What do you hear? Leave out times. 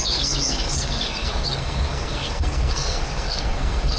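Several songbirds singing and chirping over one another, with trills and runs of short repeated notes, over a steady low rumble.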